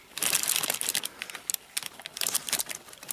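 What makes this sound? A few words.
plastic bag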